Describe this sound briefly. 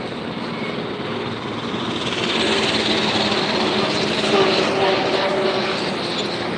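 Steady vehicle and road noise, with no sharp knocks or bangs.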